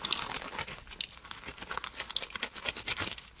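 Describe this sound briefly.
A small knife cutting into the crisp, cookie-topped shell of a baked choux puff.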